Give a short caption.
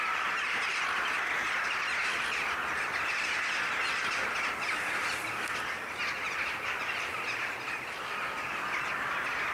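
A large flock of corvids calling continuously as it flies over to roost at dusk: many caws overlapping into one dense, unbroken chorus.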